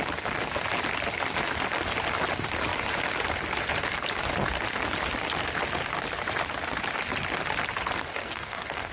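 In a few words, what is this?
rain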